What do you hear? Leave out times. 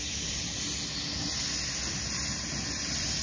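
Narrow-gauge steam locomotive Urskog venting steam with a loud, steady hiss.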